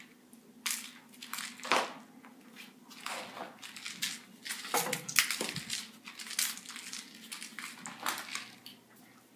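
A cat's paws and a toy mouse on a string scuffing and skittering over a wooden parquet floor: an irregular run of scratchy, rustling scrapes that comes in quick flurries.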